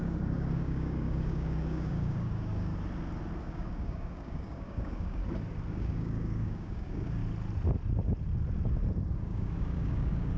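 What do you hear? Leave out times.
Kymco Xciting 250 maxi-scooter's single-cylinder four-stroke engine running as it is ridden at low speed, heard from the rider's helmet camera with heavy wind buffeting on the microphone.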